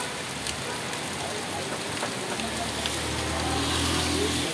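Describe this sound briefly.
Steady rain falling on a wet road.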